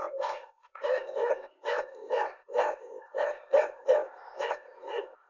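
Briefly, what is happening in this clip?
A dog barking in short runs of several barks each, separated by brief silences.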